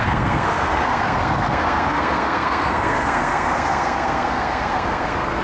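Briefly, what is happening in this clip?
Jet airliner on final approach passing low overhead.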